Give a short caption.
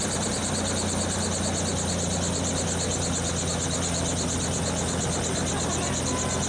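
Robinson R44 helicopter running on the ground at idle after landing, its rotor still turning: a steady engine drone with a fast, even flutter of the blades over it.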